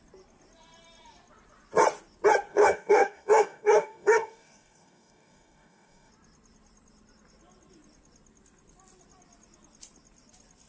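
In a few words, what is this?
animal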